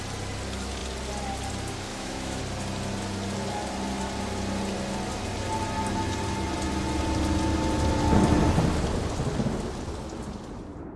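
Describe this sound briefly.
Steady heavy rain with thunder.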